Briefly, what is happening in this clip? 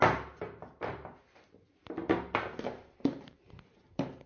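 Plastic food storage boxes and their lids knocking as they are handled and moved about on a marble countertop: a dozen or so irregular knocks and thunks.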